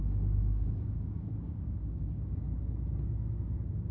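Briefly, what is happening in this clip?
City bus running along a street, heard from inside the cabin: a steady low engine and road rumble that swells and eases slightly with speed.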